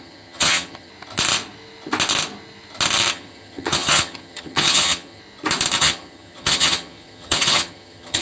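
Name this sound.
welder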